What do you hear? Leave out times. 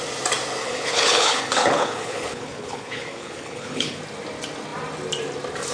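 A long metal ladle scraping and stirring inside an aluminium pressure cooker.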